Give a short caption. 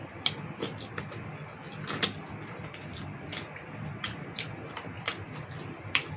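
Two people chewing roast chicken close to the microphone.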